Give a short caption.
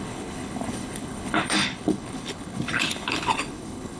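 Small metallic clicks and clinks of a screwdriver and fingers working on a disassembled hard drive, with the metal platters and small parts tapping against the drive casing, scattered irregularly.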